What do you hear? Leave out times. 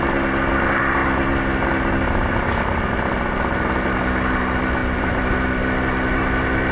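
Suzuki scooter's small engine running steadily while riding, mixed with wind and road noise.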